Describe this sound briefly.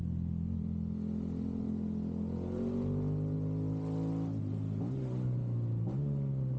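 Aprilia RS660 parallel-twin engine through a Mivv Delta Race exhaust, heard from on the bike at riding speed.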